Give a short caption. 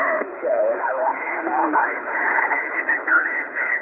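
Tecsun PL-880 shortwave receiver playing a lower-sideband voice transmission on 3840 kHz: thin, narrow-sounding voices over a hiss of static.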